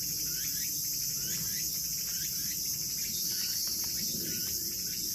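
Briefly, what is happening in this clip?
Steady high-pitched insect chorus.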